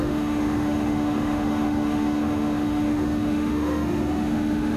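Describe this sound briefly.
Kawasaki Z650RS's 649 cc parallel-twin engine under hard acceleration, heard from on the bike.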